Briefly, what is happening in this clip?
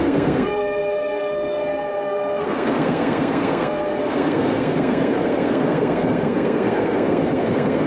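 A diesel-hauled passenger train passing, led by the T-class diesel T356: engine running and wheels clacking.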